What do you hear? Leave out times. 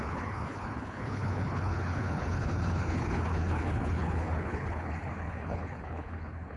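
Heavy diesel dump trucks driving past one after another, engines running and tires rumbling on the road, with the sound changing suddenly at a few points.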